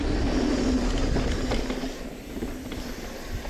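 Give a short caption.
Mountain bike running fast down a dirt trail: a steady rush of tyre rumble, bike rattle and wind buffeting the camera microphone.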